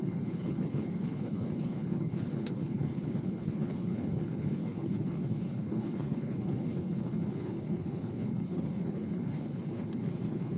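Steady cabin noise inside a Boeing 777 on final approach with flaps extended: the engines and airflow make a low, even rumble. Two faint clicks come about 2.5 and 9.5 seconds in.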